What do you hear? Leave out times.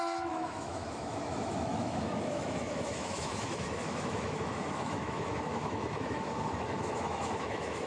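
Sachkhand Express's electric locomotive sounding its multi-tone horn in five blasts, two long, two short and one long, as it runs through the station.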